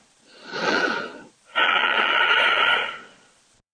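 A woman breathing audibly while holding a deep forward-curled stretch: a short faint breath about a second in, then a longer, louder breath lasting about a second.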